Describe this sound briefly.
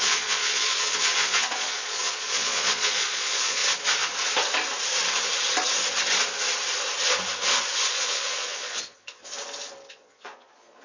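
Sink spray-hose water pouring onto a metal colander of still-column packing media, with many sharp clinks and rattles of the pieces as they are rinsed and stirred by hand.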